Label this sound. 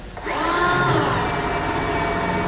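drill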